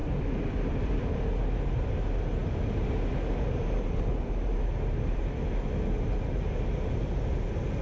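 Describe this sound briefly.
Steady wind rush on a handlebar-mounted action camera's microphone, mixed with bicycle tyre noise on asphalt as a gravel bike rolls along.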